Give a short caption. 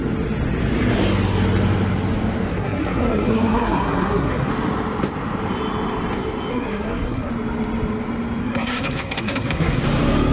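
KTM RC125's single-cylinder four-stroke engine idling steadily.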